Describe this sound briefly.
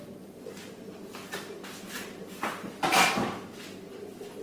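Kitchen vessels and utensils being handled.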